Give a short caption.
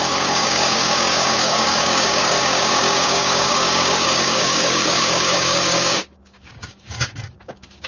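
Cordless drill spinning the screw of a scissor jack to lift a heavy touring motorcycle.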